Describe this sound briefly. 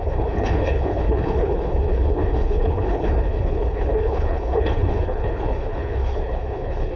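Tobu 6050 series motor car with TM-63 traction motors running between stations, heard from inside the car: a steady rumble of wheels and motors on the rails, with occasional sharper clacks from the wheels.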